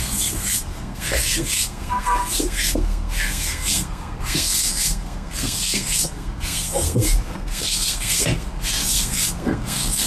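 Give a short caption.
Hands massaging a back.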